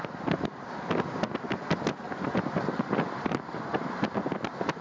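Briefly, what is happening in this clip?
Car road noise heard from inside the moving car, with wind buffeting the phone's microphone and a steady crackle of small knocks and clicks.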